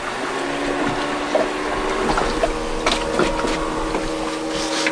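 A faint steady mechanical hum with a few light clicks and splashes.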